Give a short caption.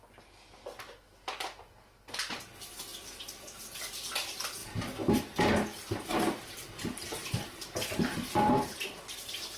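Kitchen tap running into a sink as a bowl is washed, with knocks and clatter of the bowl and dishes.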